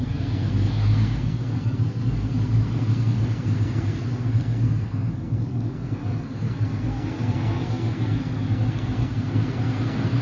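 Steady low rumble of background noise, a continuous hum with no distinct events.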